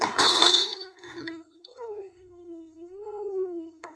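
A baby vocalizing in one long unbroken hum, its pitch rising and falling gently a few times, while being spoon-fed. A loud clatter sounds about half a second in.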